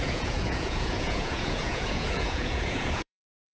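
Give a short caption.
Zongo Falls, a large waterfall, roaring.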